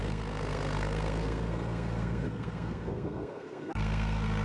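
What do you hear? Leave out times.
Farm tractor engine running steadily while pulling a plow through sod.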